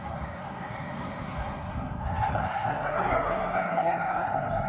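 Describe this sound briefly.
Car tires squealing on asphalt in drift slides.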